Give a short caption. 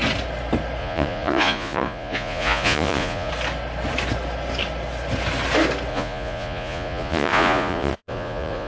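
A cardboard box being opened and unpacked: cardboard rustling and scraping, with many irregular clinks and knocks as aluminium and plastic seeder parts are lifted out and set on a wooden bench.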